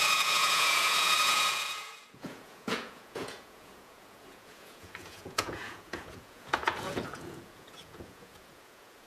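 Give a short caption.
Power saws cutting spalted beech: a sliding mitre saw crosscutting a thick board.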